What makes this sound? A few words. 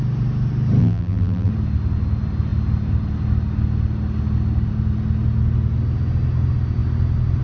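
car engine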